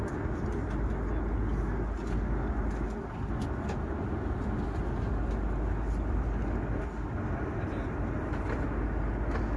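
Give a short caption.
Steady cabin noise of an airliner in flight, the even drone of engines and airflow, with a few faint clicks.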